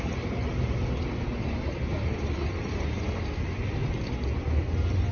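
Steady low rumble of outdoor background noise, with a few faint light clicks.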